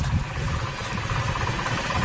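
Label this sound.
hand tools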